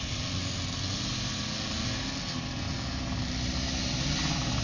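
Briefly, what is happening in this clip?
Small motorcycle-type engine of a Berkeley sports car running and being revved over and over.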